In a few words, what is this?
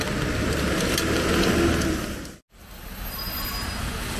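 traffic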